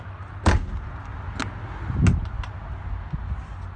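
A horse-trailer manger door being unlatched and swung open: a sharp metallic clack about a second in, a heavier thud around two seconds in, and a few lighter latch clicks.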